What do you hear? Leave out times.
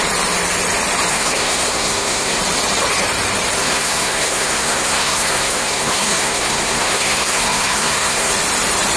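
Thick curry masala sizzling in a frying pan as a spatula stirs it.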